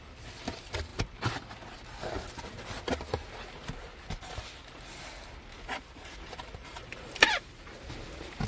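A cardboard box of wrapped quarter rolls being opened by hand: scattered scrapes, rustles and clicks of the cardboard flaps and the rolls inside, with one sharper click about seven seconds in.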